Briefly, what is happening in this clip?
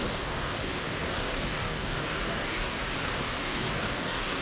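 A waterfall's steady, even rush of falling water.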